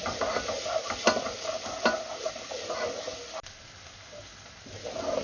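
Wooden spoon stirring chopped onion, garlic and thyme frying in oil in a pan: a light sizzle under repeated scraping strokes of the spoon. The stirring pauses briefly a little past the middle, then resumes near the end. The onions are being sweated off.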